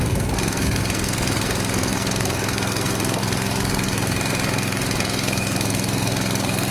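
Small gasoline engine of a floating suction gold dredge running steadily at a constant speed, driving its pump.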